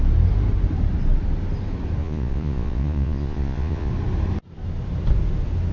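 Street traffic noise: a steady low rumble of cars, which breaks off for an instant about four and a half seconds in.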